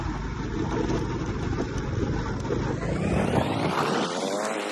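A motor vehicle's engine running, then revving up with a rising pitch from about two and a half seconds in.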